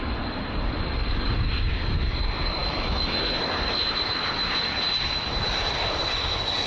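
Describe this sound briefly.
Boeing 727 tri-jet on landing approach, its three tail-mounted JT8D turbofan engines running with a deep rumble and a thin high whine.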